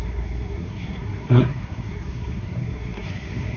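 A steady low background rumble, with a man's short questioning "hmm?" about one and a half seconds in.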